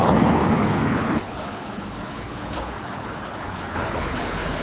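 Street traffic noise: a loud rush of road noise that cuts off suddenly about one and a half seconds in, then quieter steady traffic.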